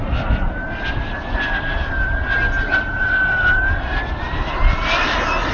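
Model jet turbine engine of an RC jet whistling in flight, a single thin tone that holds roughly steady and then climbs in pitch about four and a half seconds in.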